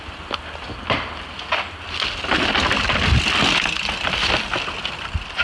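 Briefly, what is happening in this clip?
Mountain bike rolling over a wooden plank boardwalk, its tyres knocking and clattering on the slats.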